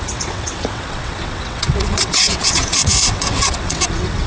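Irregular rustling and crackling close to the microphone for about two seconds, starting a little past the middle.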